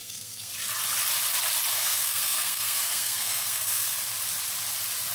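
Freshly washed, still-wet manathakkali (black nightshade) berries tipped into hot oil in a kadai, bursting into a sudden loud sizzle about half a second in that then holds steady.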